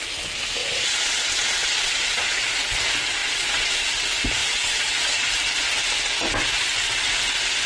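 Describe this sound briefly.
Chickpeas, chicken, onion and tomato sizzling in a frying pan as a wooden spoon stirs them, with scattered light knocks of the spoon on the pan.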